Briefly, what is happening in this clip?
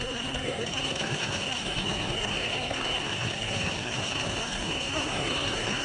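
Steady running noise of a model train, heard from a camera riding on it, with a constant high whine, over the chatter of a crowd of onlookers.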